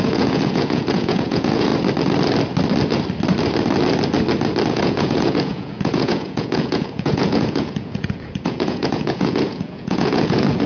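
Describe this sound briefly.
Fireworks display: a dense, rapid volley of bangs and crackling from bursting aerial shells.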